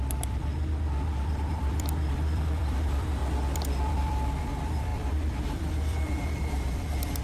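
A heavy engine running steadily: a loud, even low rumble, with a few short sharp clicks over it.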